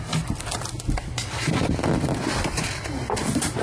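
Handling and movement noise: scattered rustling with light clicks and knocks, and a couple of low thumps a little under two seconds in.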